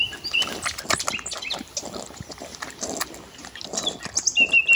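A baby European badger suckling milk from a feeding bottle: quiet, irregular wet sucking and smacking clicks.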